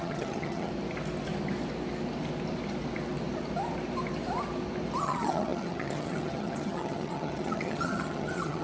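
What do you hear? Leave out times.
Four-week-old labradoodle puppies squeaking and whimpering in short, high-pitched yips as they play-wrestle, scattered through.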